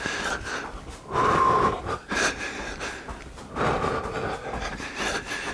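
A man's breathing during jumping jacks, a few breaths about two seconds apart.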